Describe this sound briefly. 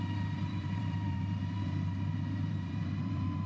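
Motor grader working.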